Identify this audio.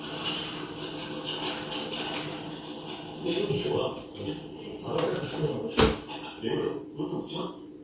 Sound effects > Other
TV sound coming from the living room and knife chopping sounds from the kitchen